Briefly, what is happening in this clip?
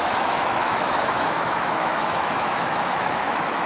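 Steady traffic noise from cars, buses and lorries crossing a road bridge.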